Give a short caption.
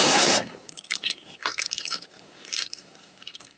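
Hands squeezing, crushing and raking through a pile of crumbled gritty gym chalk (BSN chalk mixed with reformed chalk bars): irregular gritty crunches and soft squishes.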